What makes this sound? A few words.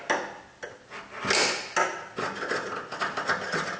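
scraper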